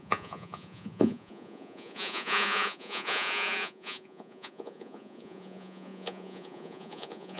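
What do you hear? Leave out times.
Cordless drill boring holes through a pine board in short bursts of the trigger.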